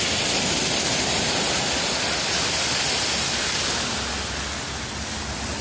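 Ocean surf breaking and washing up a sandy beach: a steady rushing of waves. A faint low hum joins about two-thirds of the way through.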